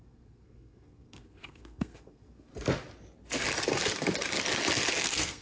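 Plastic air-cushion packing crinkling and rustling for about two seconds as a book is pulled out from among it in a cardboard box, after a few light clicks and a single knock.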